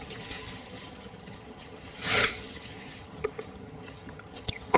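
A woman sniffing once, sharply and loudly, about two seconds in, between tissue paper rustling against the microphone at the start and a few light clicks and taps near the end.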